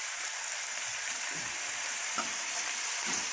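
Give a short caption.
Chicken and sliced onion sizzling in oil in a metal wok while a metal spatula stirs them.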